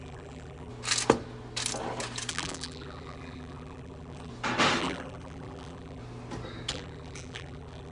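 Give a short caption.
Aluminium foil crinkling as it is pressed over a baking pan.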